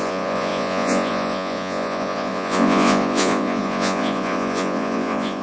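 Eicher 5660 tractor's three-cylinder diesel engine running steadily with a fast, even clatter as it pulls its trolley. Several sharp knocks sound over the engine, loudest around the middle.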